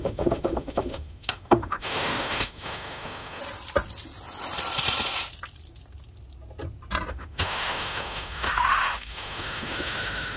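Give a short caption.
Water spraying from a hose nozzle onto a hand-held metal brake caliper bracket, rinsing off degreaser, with stretches of a stiff nylon brush scrubbing the part.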